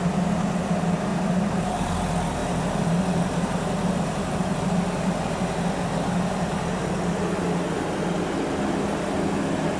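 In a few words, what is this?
excavator engine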